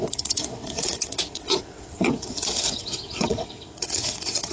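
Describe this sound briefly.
Scattered clicks, taps and knocks of hand work freeing an old wooden companionway hatch slide from a sailboat's fiberglass cabin top: a tool and loose hardware clicking against wood and fiberglass.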